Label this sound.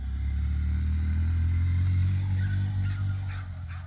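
dog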